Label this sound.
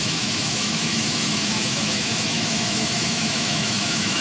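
band saw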